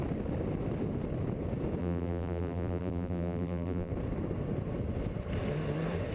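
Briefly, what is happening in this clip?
MINI RX rallycross car driven hard on loose gravel and broken concrete. For the first two-thirds it is heard from a bonnet-mounted onboard camera: the engine revs up and down through gear changes under a dense, loud rush of noise.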